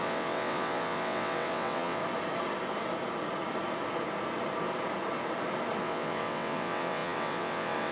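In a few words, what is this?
gas torch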